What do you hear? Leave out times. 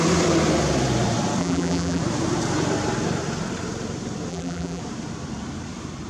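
Motor vehicle engines passing.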